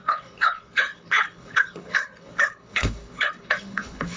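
A boy laughing hard in short, even bursts, about three a second, that stop a little before four seconds in. A single thump comes about three seconds in.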